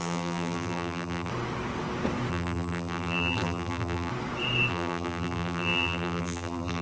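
A vehicle's engine or motor giving a steady low hum. In the second half there are four short high-pitched beeps, a little over a second apart.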